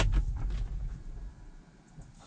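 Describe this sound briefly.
Low rumble inside the cabin of a slowly rolling Tesla Model 3, dying away as the car slows almost to a stop, with a few light clicks.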